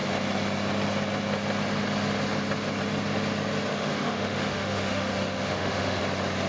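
Caterpillar D7R crawler bulldozer's diesel engine running steadily under load as it pushes dirt with its blade, a low even drone.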